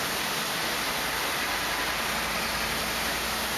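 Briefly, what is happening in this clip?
Heavy rain and wind in a storm: a steady, even rushing hiss with a low rumble underneath and a faint steady hum.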